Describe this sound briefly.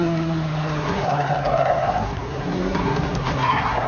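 Lotus Elise Sport 160's 1.8-litre Rover K-series four-cylinder engine heard from inside the cabin, its note rising and falling several times as the car is driven hard through the gears. Tyres squeal in a few corners.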